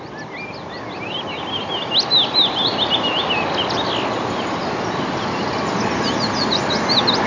Railway Cottages, Crosby Garrett, Kirkby Stephen, UK - Steam Train Crosby Garrett
A fast steam train passing under a footbridge Travelling uphill towards Kirkby Stephen station on the Settle to Carlisle line mid afternoon on a sunny May day. Two mics -a telling pointing in the direction the train is arriving from and a Pearl MS-8 pointing in the direction it leaves. Sound Devices MixPre 10T